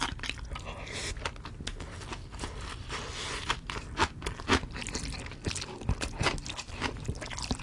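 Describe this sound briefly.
Close-miked eating sounds.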